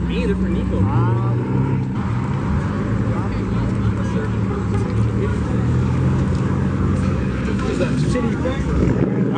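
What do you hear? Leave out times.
Several car engines idling and moving off at low speed, their pitch rising and falling as the cars pull away past, with people talking in the background.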